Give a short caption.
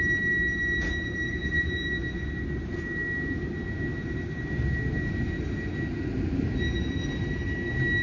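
Wheels of a passenger train led by Southern 2-8-2 Mikado steam locomotive 4501 squealing on the curve of a wye as the train moves, a steady high-pitched squeal over a low rumble.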